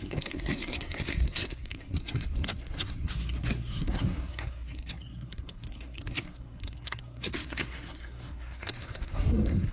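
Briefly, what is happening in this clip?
Metal collar tags jangling and the collar rubbing against a collar-mounted camera as a Weimaraner walks and noses around on gravel, with a dense run of small clicks and scuffs.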